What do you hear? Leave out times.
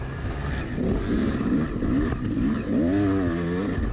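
Yamaha YZ250 two-stroke dirt bike engine, heard close from on the bike, revving up and down again and again as the rider accelerates, backs off and shifts along the track.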